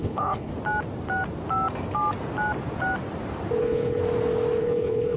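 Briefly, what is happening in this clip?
Telephone line sounds.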